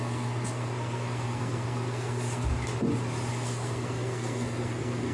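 Steady low hum with a faint hiss over it, and one soft low bump about two and a half seconds in.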